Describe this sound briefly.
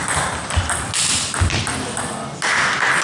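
Table tennis rallies: the plastic ball clicking sharply off bats and table in an echoing sports hall, with voices around.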